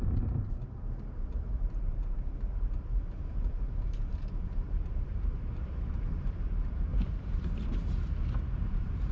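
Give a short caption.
Car driving along a road: a steady low rumble of engine and tyre noise, swelling briefly a few times.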